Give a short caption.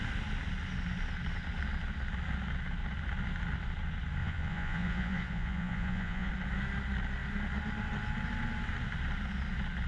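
A 2014 Ski-Doo MXZ 600 snowmobile engine runs steadily at trail-riding speed. Its pitch drifts gently up and down as the throttle changes.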